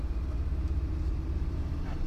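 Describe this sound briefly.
MAN CLA truck's diesel engine pulling away under load, heard from inside the cab as a steady low drone.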